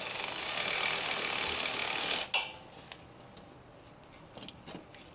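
Cordless electric ratchet running on a brake caliper bolt, then stopping abruptly about two seconds in, followed by a few light clicks. It is turning the bolt the tightening way instead of loosening it.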